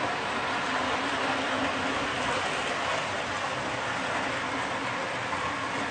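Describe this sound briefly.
Two Lionel O-gauge toy trains running steadily on O-27 tubular track at the same time: the whir of their electric motors mixed with the rolling of their wheels over the rails.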